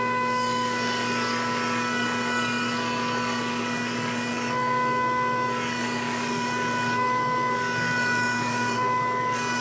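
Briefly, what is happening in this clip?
Ridgid 6-inch benchtop jointer running, a steady hum with a high whine above it, while a clamped ash board is fed along the bed to joint its edge square to the face.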